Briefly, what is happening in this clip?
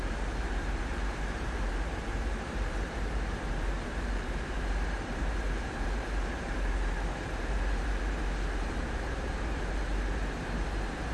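A tugboat's diesel engines running under load: a steady, deep low rumble that swells and eases as the Voith Schneider propulsion is worked.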